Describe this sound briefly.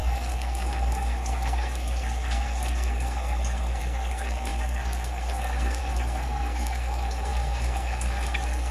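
Steady trickling and bubbling water from aquarium filtration over a constant low hum, unchanging throughout.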